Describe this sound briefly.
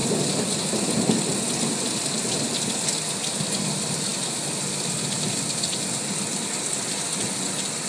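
Heavy rain falling steadily in a thunderstorm.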